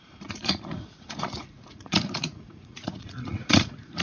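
Light, irregular clicks and taps, about two a second, from toy subway trains on a wooden track layout.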